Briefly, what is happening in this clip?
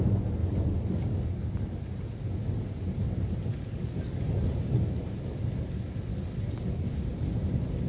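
Thunder.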